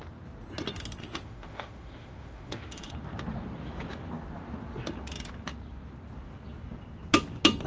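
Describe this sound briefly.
Ratchet wrench clicking as its handle is worked back and forth on a car's lug nut.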